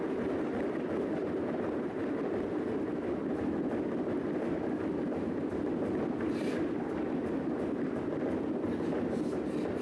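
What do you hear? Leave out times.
Thick battle ropes whipped in rapid waves, slapping the hardwood floor in a fast, continuous stream of slaps.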